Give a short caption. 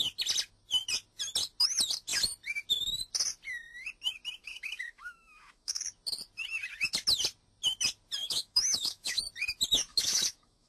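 Songbirds chirping and whistling in quick, varied phrases, with brief pauses between runs, over a faint steady low hum.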